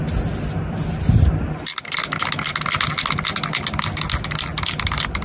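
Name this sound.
spray can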